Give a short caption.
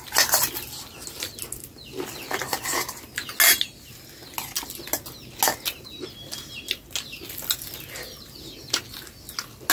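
Chickens calling.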